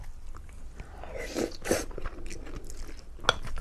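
Wooden spoon stirring and scooping through wet, saucy food in a glass bowl, close to a clip-on microphone: soft squelches and scrapes with scattered small clicks, one sharper click about three and a half seconds in.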